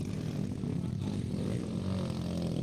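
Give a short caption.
Dirt bike engine revving hard, its pitch repeatedly rising and falling as the bike labours through deep mud.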